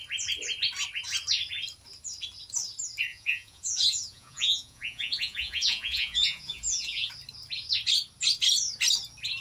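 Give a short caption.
A mixed flock of small aviary birds chirping and calling over one another without a break: a busy chorus of high, short notes and quick trills.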